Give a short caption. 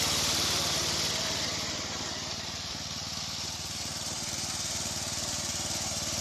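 Riding lawn mower engine on an MTD lawn tractor running steadily under load.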